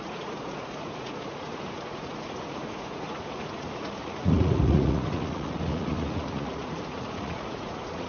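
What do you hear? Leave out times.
Steady rain falling.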